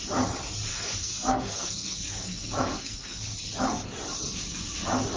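ZB3545TP pick-and-place machine running: a steady high hiss with a brief break about every two and a half seconds, and a short whir from the moving placement head about every second and a quarter, over a low hum.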